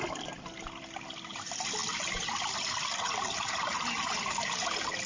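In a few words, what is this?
running water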